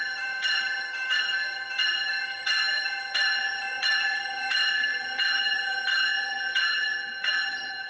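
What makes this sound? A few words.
crossing bell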